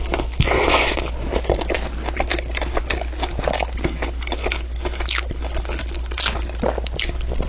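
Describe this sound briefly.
Close-miked eating of a Big Mac: bites into the soft sesame bun and lettuce.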